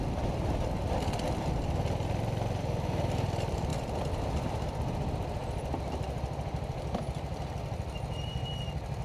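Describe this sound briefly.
Racing go-kart's engine running hard at speed, with a few brief lifts off the throttle along the lap.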